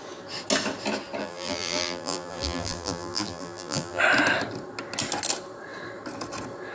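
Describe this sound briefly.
Irregular small clicks and clatters of needle-nose pliers and fingers working at the plastic parts of a car's under-hood fuse box, prying at a fuse holder to get a blown fuse out.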